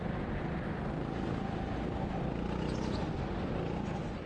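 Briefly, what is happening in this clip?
Go-kart being driven hard around a track, heard from a camera on the kart.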